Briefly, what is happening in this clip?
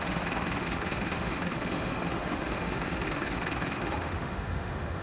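Fire engines' diesel engines running steadily at idle, a low even rumble under a hiss.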